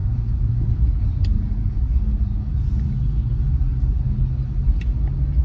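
Car engine idling, a steady low rumble heard inside the cabin, with a few faint clicks.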